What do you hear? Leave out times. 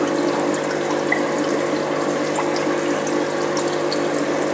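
Aquarium filter running: water splashing and trickling steadily over a steady hum, with small scattered drips.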